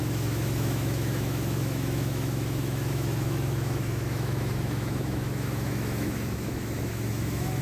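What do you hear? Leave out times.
Jet boat's engine running steadily, with the rush of water around the hull.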